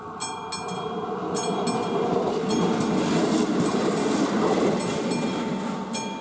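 A ČD class 810 diesel railcar running over a level crossing, swelling to its loudest about two and a half to four and a half seconds in. The crossing's electric warning bell rings in quick repeated strokes at the start, is drowned out as the railcar passes, and is heard again near the end.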